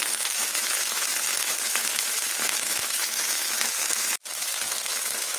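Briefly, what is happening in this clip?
Battered shrimp, mussels and squid sizzling steadily as they fry in oil in a non-stick pan.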